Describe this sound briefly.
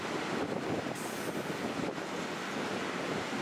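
Train running, heard from aboard a vintage passenger coach: a steady rush of wheel and track noise mixed with wind on the microphone.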